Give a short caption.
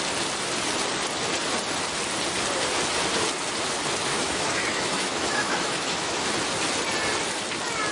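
Steady rain, a dense, even hiss of falling water.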